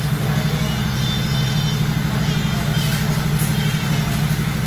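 A steady low mechanical hum, like an engine or motor running.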